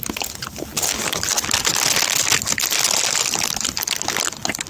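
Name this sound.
rustling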